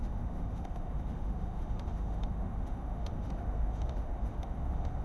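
Steady low rumble of distant city traffic and trains, with scattered light clicks.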